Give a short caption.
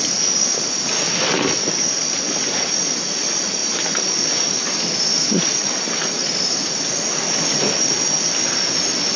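Steady high-pitched chorus of night insects in tropical rainforest, with a few short knocks scattered through.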